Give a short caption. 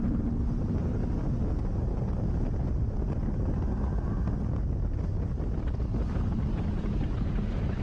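Lotus Elise 111S's Rover K-series four-cylinder engine driven hard around a race track, mixed with heavy wind noise on the onboard microphone.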